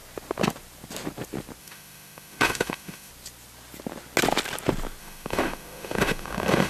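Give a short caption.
Hatchet chopping wood.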